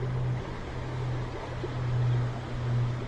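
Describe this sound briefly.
Creek water rushing steadily over a shallow riffle, with a low rumble underneath that swells and fades.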